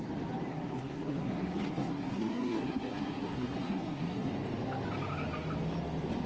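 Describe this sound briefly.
City street traffic around the 1913 Oslo tram no. 87, with people's voices now and then.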